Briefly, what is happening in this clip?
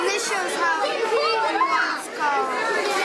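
Many children's voices talking and calling over one another at once: the steady chatter of a crowded room.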